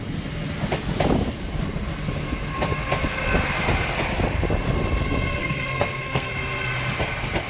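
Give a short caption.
TransPennine Express Class 802 bi-mode train running into the platform and slowing to a stop. Its wheels click over the rail joints under a steady rumble, with a steady high-pitched whine from the train as the carriages pass.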